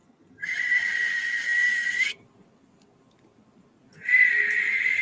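A steady, breathy, high whistling tone played as a sound-healing 'energy sound'. It sounds for nearly two seconds, stops, and starts again about four seconds in.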